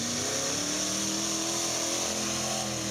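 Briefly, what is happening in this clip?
Mud bog truck engine revving hard through the mud pit, its pitch sweeping up and falling back in long arcs, in two runs of revving with a steadier high-rev stretch between.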